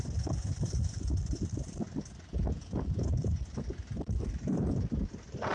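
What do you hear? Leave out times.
Wind buffeting the microphone in uneven gusts while riding in the open back of a moving truck, over the truck's engine and road noise.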